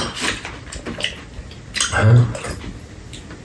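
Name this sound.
tableware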